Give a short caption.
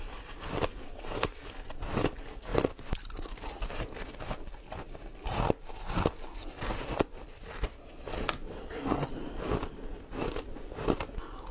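Biting and chewing of frozen coloured shaved ice: a continuous, irregular run of crunches and crackles as pieces are bitten off and chewed.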